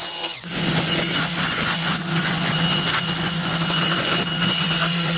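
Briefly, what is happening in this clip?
Mowrator remote-controlled battery mower running steadily as it cuts long grass.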